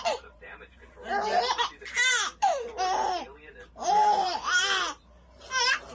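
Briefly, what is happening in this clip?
A baby laughing in repeated bursts, several short peals in a row with brief pauses between them.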